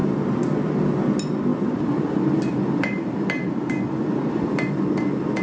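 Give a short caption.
Hand hammer forging red-hot W1 steel drill rod on an anvil.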